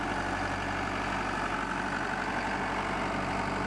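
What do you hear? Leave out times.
Skid-steer loader and dump truck engines running steadily on a job site where asphalt is being torn out and loaded. Past the two-thirds mark the sound cuts in and out several times.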